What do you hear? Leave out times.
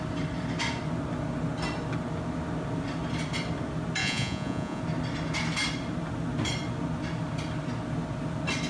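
A plastic spatula tapping and scraping in a small nonstick omelette pan as the eggs set, in scattered short clicks, over a loud, steady rumble of a commercial kitchen with its gas range lit.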